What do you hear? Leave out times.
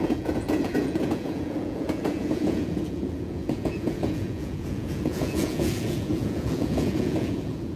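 Norfolk Southern freight train rolling past, its cars' wheels running steadily on the rails.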